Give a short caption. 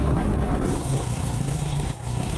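Motorcycle tricycle engine running steadily while riding down the road.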